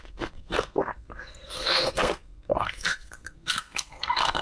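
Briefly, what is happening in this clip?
Ice being bitten and chewed close to the microphone.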